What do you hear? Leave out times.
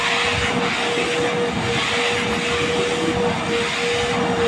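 Vacuum cleaner switched on, its motor whine rising quickly to a steady pitch over the rush of suction through the hose and nozzle.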